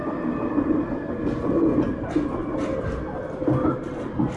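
JR East 701 series 1000 subseries electric multiple unit running at speed, heard from inside the car: a steady rumble of wheels on rail with irregular clicks and knocks from the running gear and rail joints.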